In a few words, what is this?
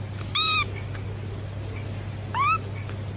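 kitten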